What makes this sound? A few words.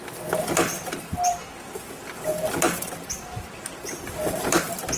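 Stirling engine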